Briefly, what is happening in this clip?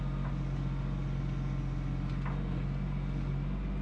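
John Deere compact excavator's diesel engine running steadily as the machine tracks up onto a steel trailer deck, with clanks and knocks from the tracks and the deck.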